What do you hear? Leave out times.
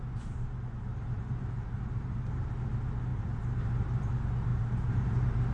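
Solaris Urbino 18 IV articulated city bus heard from inside the passenger cabin while under way: its Euro 6 diesel engine drones steadily, slowly growing louder.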